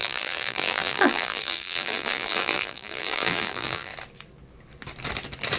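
Plastic wrapping crinkling and tearing as it is pulled open by hand, an irregular run of crackles with a brief pause a little after the middle.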